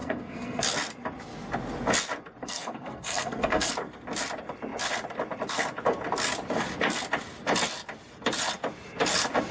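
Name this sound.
ratchet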